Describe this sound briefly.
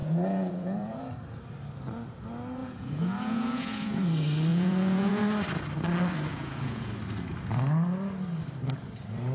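Rally car engines revving hard on a loose winter course.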